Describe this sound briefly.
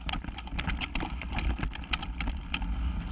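Mountain bike ridden fast down a rough forest trail, heard from a camera mounted on the bike: a steady wind rumble on the microphone with frequent clicks and rattles as the bike jolts over bumps.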